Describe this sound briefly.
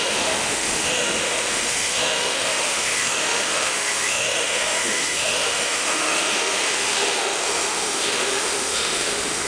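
Submerged arc welding in progress: an automatic welding tractor running a weld, giving a loud, steady hiss without a break.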